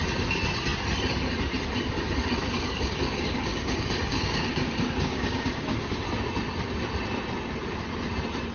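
Passenger train of Indian Railways LHB coaches passing close by: a steady rush of wheels on rail with repeated clicks as the wheels cross rail joints, easing off slightly near the end as the last coach goes by.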